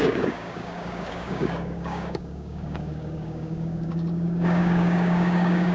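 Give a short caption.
A 2001 Jeep Wrangler TJ's 4.0-litre straight-six engine heard from inside the cab as it drives off under throttle.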